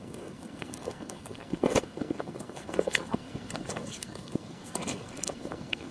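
Close-miked eating of a chocolate lava mousse cake: the soft cake scooped with a spoon and chewed, heard as many short, irregular clicks and smacks.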